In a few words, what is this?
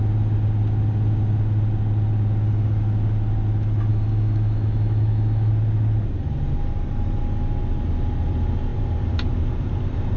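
truck engine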